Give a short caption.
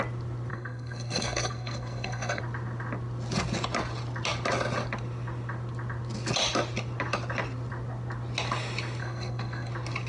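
Kitchen knife slicing a tomato on a plate, the blade clicking and knocking against the plate at irregular intervals.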